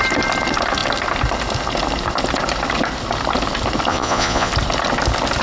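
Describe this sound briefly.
Tteokbokki cooking in a pan.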